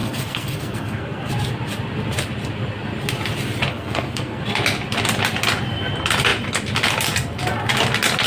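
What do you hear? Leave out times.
Irregular light clicks and clinks of steel kitchen utensils being handled, with a spoon against a steel mixing bowl, over a low steady hum.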